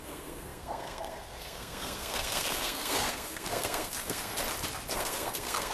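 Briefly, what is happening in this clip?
A horse's hooves stepping on the ground as it moves about.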